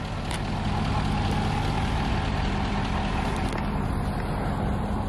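Ford Super Duty dually pickup, hauling a car-carrier trailer, idling steadily with a constant low hum.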